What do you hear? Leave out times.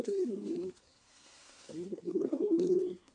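Irani high flyer pigeons cooing.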